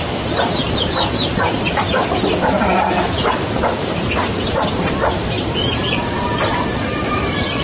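Chickens calling faintly, with scattered soft clicks and short high chirps. About two and a half seconds in comes a low hen call, and near the end a drawn-out note.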